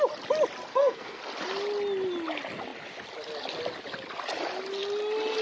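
A shallow river rushing around a person wading through it. Over the water come the voice sounds of the wader, who is shivering in the cold water: four short pitched grunts in the first second, then a falling moan, and from about two-thirds of the way in a long held hum.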